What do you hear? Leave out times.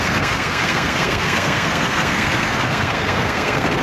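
Sportster speedboat running fast: a loud, steady rush of the motor and water, with wind buffeting the microphone.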